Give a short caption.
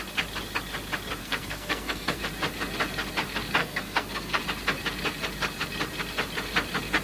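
Steam traction engine on the move.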